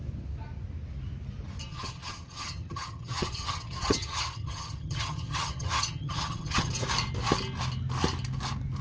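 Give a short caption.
Dried omena (small silver fish) being dry-roasted in a metal saucepan over a charcoal stove while a wooden stick stirs them.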